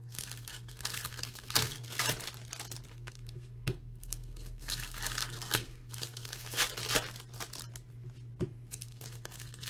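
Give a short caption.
Foil wrappers of Bowman Chrome baseball card packs crinkling and tearing as they are opened, with stiff chrome cards sliding and clicking against each other as they are sorted. Irregular bursts of crinkle and sharp clicks go on throughout over a steady low hum.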